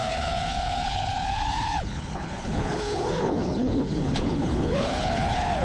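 iFlight Nazgul 5 FPV quadcopter's brushless motors and propellers whining at a steady high pitch, then dropping away sharply about one and a half seconds in as the throttle comes off; after that the pitch swoops up and down with the throttle.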